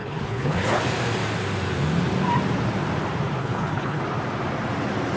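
Car engine accelerating over a dense rush of engine and road noise that starts abruptly; its pitch rises about half a second in and again about one and a half seconds in.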